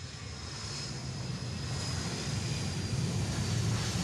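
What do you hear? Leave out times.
A BAe 146-family four-engine jet airliner rolling along the runway. Its engines' roar grows louder as it passes, with a high whine that slowly falls in pitch.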